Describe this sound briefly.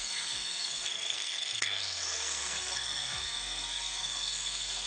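Angle grinder with a cutting disc running at speed and cutting into a block of ice, a steady high whine with grinding, its pitch dipping and recovering several times as the disc bites.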